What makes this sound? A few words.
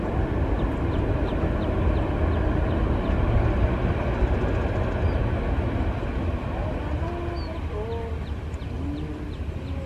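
jet engine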